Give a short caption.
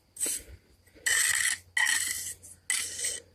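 Metal mortar jointing tool scraped along fresh mortar joints between bricks in about seven short strokes, tooling the joints smooth.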